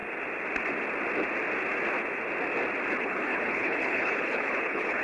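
Steady loud hiss of band noise from a ham radio receiver tuned to single-sideband on the 40-metre band, cut off sharply above the voice range; the other station's reply does not come through over it.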